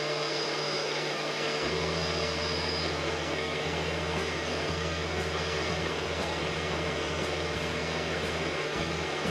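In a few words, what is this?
lens edger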